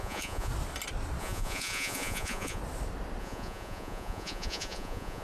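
Scattered light clicks and metallic clinks of handled equipment, with a brief cluster about two seconds in, over a low steady rumble.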